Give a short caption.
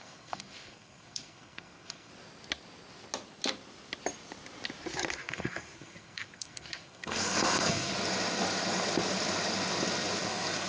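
Front-loading washing machine starting a quick wash: scattered clicks as the program dial is turned.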